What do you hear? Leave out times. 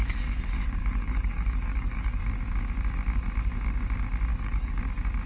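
Off-road vehicle running steadily along a trail, a continuous low rumble without changes in pitch.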